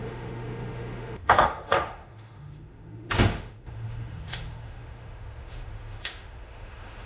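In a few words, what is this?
microwave oven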